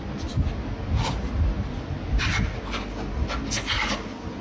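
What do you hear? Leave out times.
A few short scratching and rubbing strokes.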